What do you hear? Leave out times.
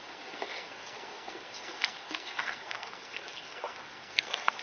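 Feet wading into shallow lake water: light splashing and sloshing, with scattered small clicks and knocks.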